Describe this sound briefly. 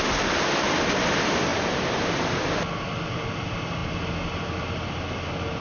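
A couple of clicks.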